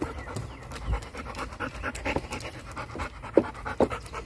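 Dog panting in quick, steady breaths, with a couple of short, sharper sounds near the end.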